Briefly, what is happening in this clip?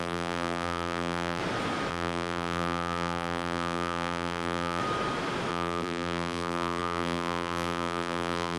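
Curbtender garbage truck running with its body tipped up, dumping a load of recyclables: a steady mechanical din with a thin, steady high tone, and scattered knocks and thuds as material drops out of the open tailgate.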